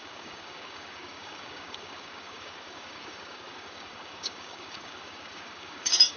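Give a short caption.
Shallow stream running steadily over rocks.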